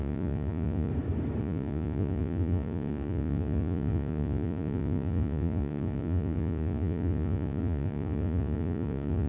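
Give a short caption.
Steady low rumble of a parked van idling, heard from inside the cabin; it holds an even level throughout.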